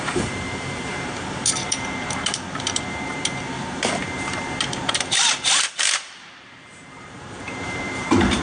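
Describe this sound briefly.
Clicks, knocks and rattles of plastic parts as the air cleaner housing and intake duct are handled and refitted over the engine after an ignition coil swap. A faint steady high tone runs underneath.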